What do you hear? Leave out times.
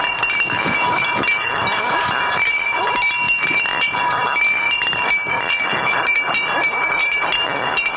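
Recyclable waste such as cans and packaging played as instruments: a dense, continuous clinking and rattling, with steady ringing tones held under it.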